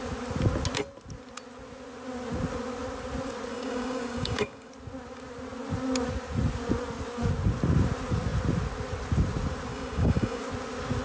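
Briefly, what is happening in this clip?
A swarming honey bee colony buzzing densely at the hive entrance: the steady hum of thousands of wings, swelling as bees fly close past.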